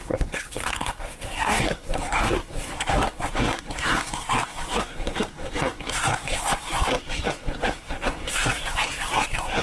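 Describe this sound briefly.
Close-miked crunching and biting of frozen foam ice, many brittle crunches in quick succession as pieces are bitten and chewed.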